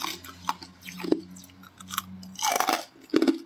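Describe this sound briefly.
Hard ice being crunched and chewed in the mouth.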